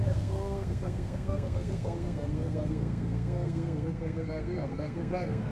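A man talking, over a steady low rumble of road traffic.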